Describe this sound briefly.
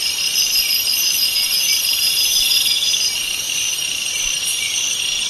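Night chorus of crickets.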